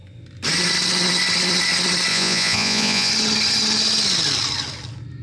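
Electric whisk beating a thick cream mixture in a glass bowl. The motor switches on abruptly about half a second in and runs steadily with a whine, rising slightly in pitch about two and a half seconds in. It then winds down and stops near the end.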